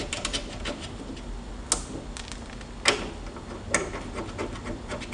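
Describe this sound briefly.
Handling noise as a plasma cutter's torch lead is fitted to the machine's front socket: scattered clicks, scrapes and rattles of the metal connector and cable, with a few louder knocks later on.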